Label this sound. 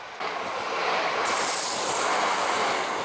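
train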